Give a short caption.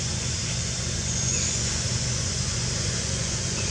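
Outdoor background noise: a steady low rumble, with a few faint, short high chirps now and then.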